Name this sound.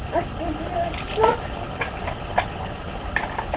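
outdoor ambience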